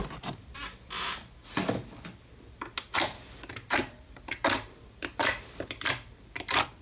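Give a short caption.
Hands kneading and squishing a thick, fluffy slime, a dense run of sticky crackles and squelches.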